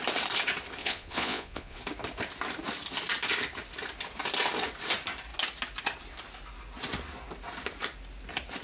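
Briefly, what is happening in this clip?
Paper backing being peeled off adhesive tape on a seat heater element and crinkled in the hands.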